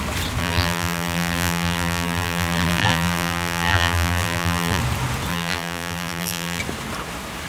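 Hands kneading and squeezing a moist grated-vegetable kofta mixture in a ceramic bowl, with two sharp knocks about three and four seconds in, the first the louder.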